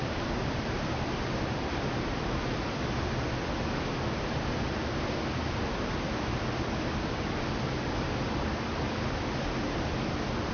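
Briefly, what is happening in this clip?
River water rushing steadily, an even roar with no breaks.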